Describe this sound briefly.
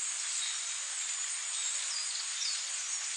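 Steady high-pitched chirring of insects, with a few short bird-like chirps scattered through it.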